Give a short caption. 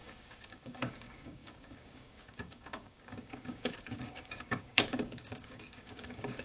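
Scattered clicks, taps and rustles of a circuit board and its wiring being handled and fitted back into a stereo receiver's metal chassis.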